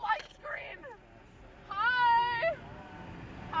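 A young woman's voice: a few short spoken fragments, then a loud, high-pitched, drawn-out vocal cry about two seconds in, with another starting just before the end. A low steady rumble sits underneath.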